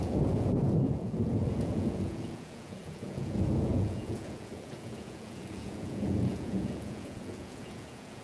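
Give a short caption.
Thunder rolling loudly in a long low rumble.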